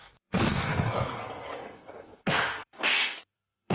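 Staged play-fight noises: about two seconds of scuffling, then two sharp, loud whacks about half a second apart, cut off suddenly.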